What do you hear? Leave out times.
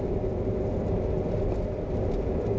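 Interior sound of a 1997 Alfa Romeo GTV Twin Spark cruising at a steady speed. Its four-cylinder engine drones over a low road and tyre rumble, the pitch drifting slowly up and down.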